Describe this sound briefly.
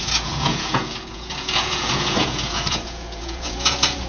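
Zettelmeyer 602 wheel loader's diesel engine running steadily under load as the bucket digs into soil.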